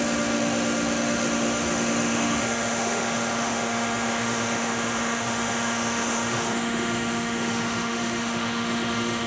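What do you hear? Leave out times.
Log lathe running: a steady machine hum with several held tones over a hiss.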